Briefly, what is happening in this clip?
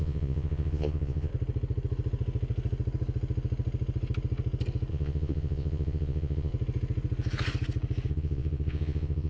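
ATV engine idling steadily close by, with a few knocks and clatters from gear being handled at its rear cargo box.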